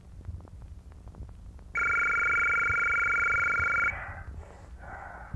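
A telephone ringing once, a steady two-tone ring lasting about two seconds that starts about two seconds in and stops abruptly, over a faint low rumble.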